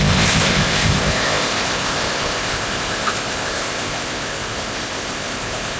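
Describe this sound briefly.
Heavy thunderstorm downpour: rain hissing steadily.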